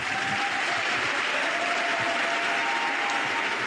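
A congregation applauding steadily after a prayer ends.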